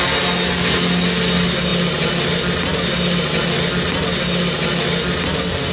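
Home-built quadcopter's electric motors and propellers buzzing steadily as it lifts off and climbs, slowly growing fainter as it rises.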